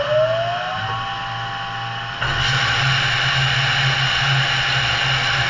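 Studer S33 CNC grinder: a spindle winds up with a rising whine that levels off after about a second and a half. About two seconds in, the coolant flood switches on with a sudden, louder hiss of fluid spraying over the spinning grinding wheel and gear.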